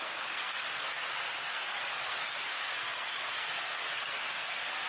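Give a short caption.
Waterfall streaming down a steep rock face: a steady, unbroken rush of falling and splashing water.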